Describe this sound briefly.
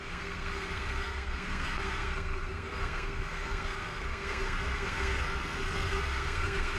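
Honda motorcycle running steadily on the freeway, a constant engine note under wind and road noise on the bike-mounted camera's microphone.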